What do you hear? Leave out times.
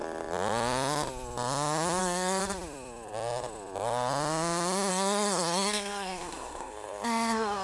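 HPI Baja 5B SS's 26cc two-stroke petrol engine revving up and falling back several times as the RC buggy is driven through turns, its pitch rising and dropping with the throttle.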